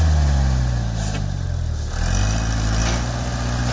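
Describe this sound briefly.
Articulated 4WD dumper tractor's Yunnei 90 hp diesel engine running at a steady pitch as the machine drives.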